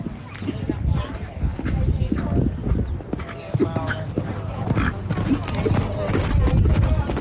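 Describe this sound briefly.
Hoofbeats of a palomino horse cantering on arena sand: a run of soft, repeated thuds.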